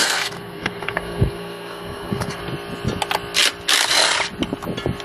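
Metal tools clicking and knocking against an engine as it is unbolted for teardown, over a steady hum, with two short bursts of hiss, one at the start and one about four seconds in.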